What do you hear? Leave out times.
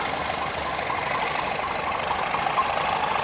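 British Rail Class 31 diesel locomotive D5613, its English Electric V12 engine running as it moves along the track, with a whine rising slowly in pitch.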